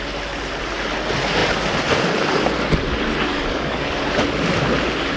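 Sea waves washing and splashing against the rocks of a stone breakwater, swelling louder from about a second in and easing near the end.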